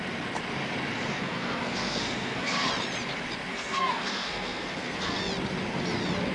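Birds calling in short, repeated falling cries over a steady wash of sea and wave noise.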